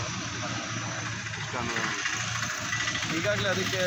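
A motor vehicle's engine running close by on the road, a steady low hum with a wider noise that grows slightly louder in the second half.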